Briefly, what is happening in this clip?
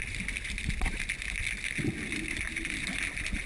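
Muffled underwater sound picked up by a submerged camera.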